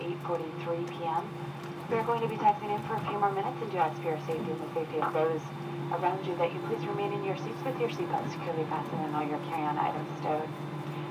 Chicago O'Hare International Airport (ORD), Chicago, IL, USA - Landing on Feb 16 2013
Smooth Landing at Chicago O'Hare airport on Feb 16 2013 on flight from New York